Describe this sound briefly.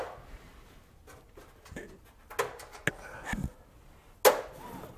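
Scattered sharp knocks and clunks as an engraved sheet of 3 mm birch plywood is handled on a laser engraver's metal honeycomb bed.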